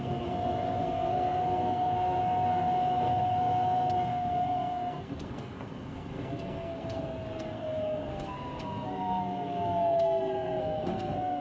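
Onboard running sound of a Seaside Line 2000 series rubber-tyred automated guideway train. Its Toyo IGBT VVVF inverter whines in a steady tone for about five seconds, then in several tones gliding downward, over the low rumble of the moving car.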